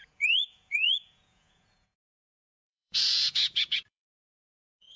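Common iora calls: two rising whistles about half a second apart, then after a short pause a harsh, rasping chatter lasting about a second.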